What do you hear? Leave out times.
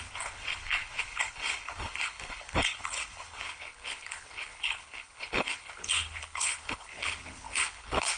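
A person chewing a mouthful of rice and vegetable curry eaten by hand, with a string of short, sharp wet mouth clicks.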